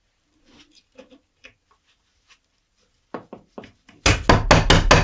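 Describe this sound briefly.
A few faint clicks.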